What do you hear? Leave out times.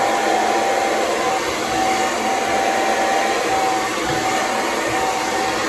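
Conair Silver Bird handheld hair dryer running on its high heat and high airflow settings: a continuous rush of air with a steady whine.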